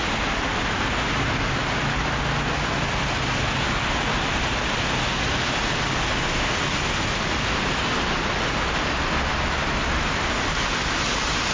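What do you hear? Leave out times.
Steady rain falling on wet pavement, mixed with city traffic hissing past on the wet road under a low rumble of engines.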